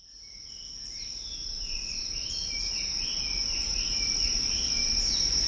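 A steady, high-pitched insect trill with scattered short bird calls, fading in from silence.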